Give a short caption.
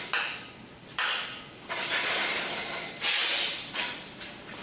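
Rods of hanging handmade noodles being handled on metal drying racks: a few sharp knocks and clacks of the rods against the rack bars between soft swishing sounds.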